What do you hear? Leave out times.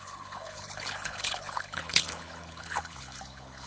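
Shallow stream water trickling and rushing over stones.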